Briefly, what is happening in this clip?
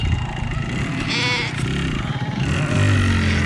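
A mob of sheep bleating with a farm motorbike engine running.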